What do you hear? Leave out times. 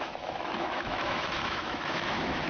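Steady hiss of heavy rain.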